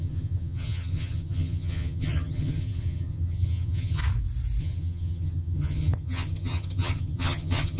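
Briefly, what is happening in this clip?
Microfiber cloth rubbing along the metal linear guide rail of a CO2 laser cutter, wiping off dust and old oil. It goes in faint swipes.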